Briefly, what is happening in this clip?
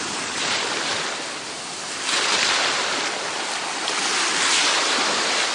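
Ocean surf washing at the shoreline, mixed with wind buffeting the microphone.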